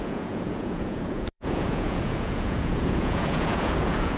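Sea surf washing on the beach, with wind buffeting the microphone. The sound cuts out for an instant about one and a half seconds in.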